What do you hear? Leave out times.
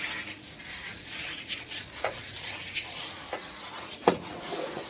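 Water-fed pole brush scrubbing a glass door: bristles rubbing on the wet glass, with the hiss of the fan spray jets in the brush washing the dirty water down the pane, and several sharp knocks.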